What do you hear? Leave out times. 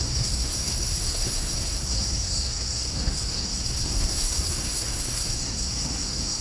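Night insect chorus: crickets trilling steadily.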